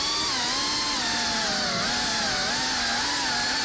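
GEPRC Cinelog 35 FPV cinewhoop's brushless motors and ducted 3.5-inch propellers whining loudly, the pitch rising and falling continuously with the throttle as the drone manoeuvres.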